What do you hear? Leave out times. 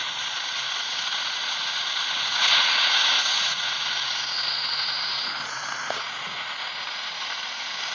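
Shortwave radio receiver being tuned up through the 19-metre band, around 15.56 to 15.71 MHz, giving hissing, crackling static that swells and fades between stations. A faint steady whistle runs under it, with a low buzz that comes and goes and a few sharp clicks.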